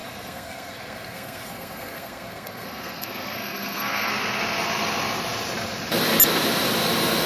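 A steady engine running. About six seconds in it gives way to a louder, even drone of processing machinery in a dairy's stainless steel tank hall.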